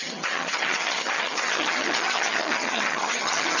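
Small audience applauding: steady hand clapping from a group of listeners that starts right at the beginning.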